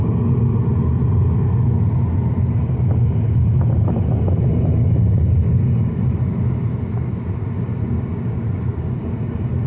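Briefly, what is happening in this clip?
Steady low rumble of a car driving along an open road, heard from inside the cabin: tyre and engine noise.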